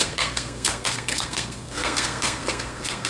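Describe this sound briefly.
Tarot cards being shuffled by hand in an overhand shuffle.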